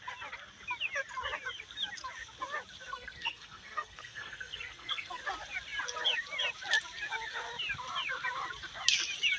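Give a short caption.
A flock of free-range chickens clucking and calling, many short calls overlapping continuously.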